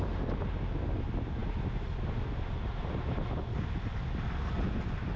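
Wind buffeting the microphone over the steady low rumble of a moving vehicle.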